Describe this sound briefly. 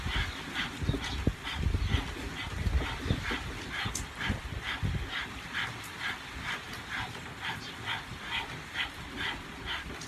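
Several people panting rapidly in unison through outstretched tongues, like a dog, in a fast, even rhythm: a Kundalini yoga breath driven from the diaphragm.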